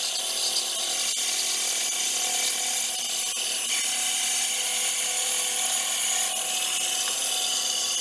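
A 14-inch bandsaw running steadily, its blade cutting straight through a board.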